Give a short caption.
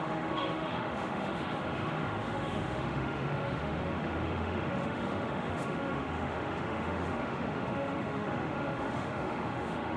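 Steady city street noise dominated by a constant engine drone that holds a fixed pitch throughout, with traffic noise around it.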